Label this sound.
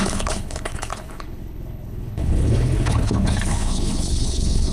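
crushed objects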